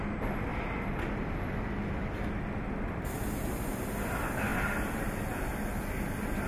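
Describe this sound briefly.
Car assembly-line floor noise: a steady machinery rumble and hum.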